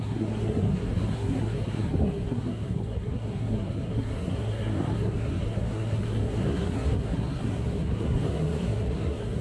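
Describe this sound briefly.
Vaporetto waterbus engine running under way.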